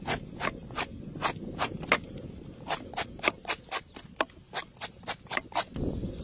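Metal peeler scraping the skin off a soursop in quick short strokes, about four a second, over a low rumble that gets louder about five and a half seconds in.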